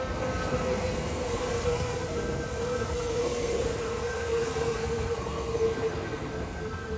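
Kintetsu limited express train running through the station at speed: a loud, steady rush of wheels on rail with one sustained tone held throughout, easing off a little near the end.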